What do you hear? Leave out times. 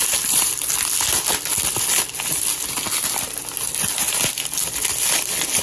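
Clear plastic bags of LEGO pieces crinkling as they are handled.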